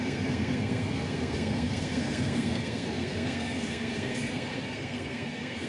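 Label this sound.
train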